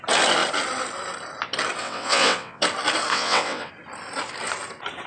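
Plastic toy vehicles being handled and rolled on a rough concrete floor: a grinding, rattling clatter with several sharp clicks, easing off near the end.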